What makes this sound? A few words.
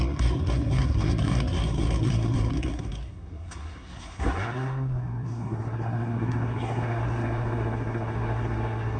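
car engine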